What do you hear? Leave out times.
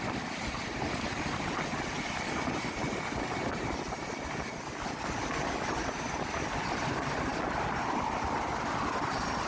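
Steady rush of wind on the microphone over the road noise of a moving vehicle at speed.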